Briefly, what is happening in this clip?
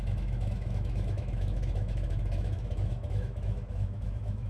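A 1970 Chevrolet Chevelle's 396 big-block V8 running steadily through headers and a dual exhaust, with a deep, even note and no sharp revs.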